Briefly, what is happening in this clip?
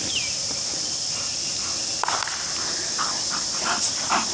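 Leonberger dogs at rough play on grass: scattered short, sharp play noises in clusters.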